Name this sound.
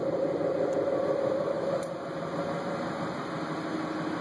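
car exhaust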